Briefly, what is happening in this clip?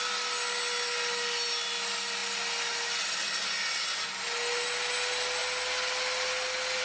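Circular saw spinning up quickly to speed and running with a steady high whine.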